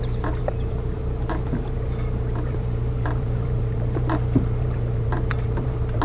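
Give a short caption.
Insects singing steadily, crickets or similar: a continuous high trill with a regular pulsing chirp just below it, over a low steady hum.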